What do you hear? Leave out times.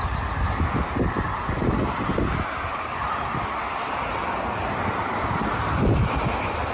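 Steady rushing outdoor background noise.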